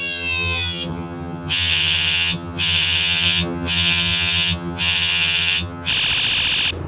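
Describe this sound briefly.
Battery-powered police-style bicycle siren on the handlebar, running through its tones: a falling sweep.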